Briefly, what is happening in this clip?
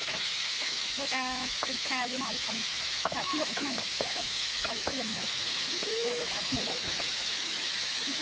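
Eel pieces frying with chili in a hot wok: a steady, loud sizzle, with a metal spatula clicking and scraping against the pan as the food is stirred.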